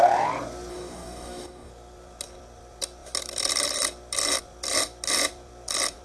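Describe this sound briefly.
Baldor bench grinder switched on: the motor spins up with a rising whine and settles into a steady hum.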